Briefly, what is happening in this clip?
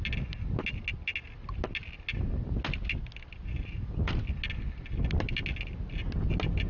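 A wooden maul knocks the wooden stakes of a laid hedge.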